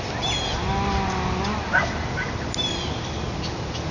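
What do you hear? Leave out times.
Small birds chirping and calling over and over.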